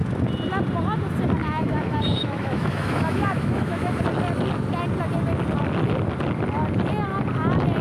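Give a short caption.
Wind buffeting the microphone and steady road and traffic noise while moving along a road in the open, with short high chirping calls over it throughout.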